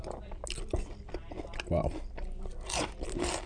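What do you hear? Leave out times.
Close-miked crunching and chewing of a crisp battered, deep-fried onion ring.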